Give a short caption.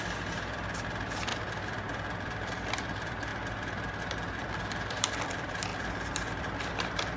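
A sheet of paper being handled against a small stick-framed box, with light rustles and scattered clicks and taps.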